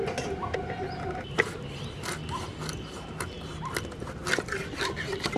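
A large raw fish being cut into steaks on a boti, the fixed curved blade: a run of sharp clicks, crunches and scrapes as the blade goes through scales, skin and bone, thickest in the second half. A short rising bird chirp repeats about once a second.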